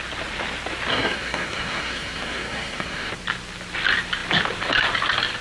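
Steady hiss and crackle of an old film soundtrack, with a few short sharp knocks or taps in the last second and a half.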